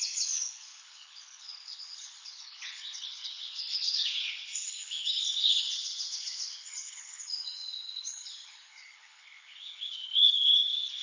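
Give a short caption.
Songbirds chirping and trilling.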